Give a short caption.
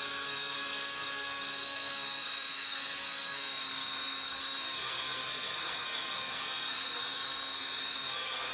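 Electric brushless motor and pusher propeller of a Bixler 3 foam FPV plane in flight, picked up on board: a steady whine of several stacked tones whose pitch shifts in steps a few times.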